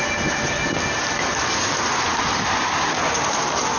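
Steady outdoor street noise: a general hum of traffic with low rumble on the microphone. A faint high steady tone sounds for about the first second and a half.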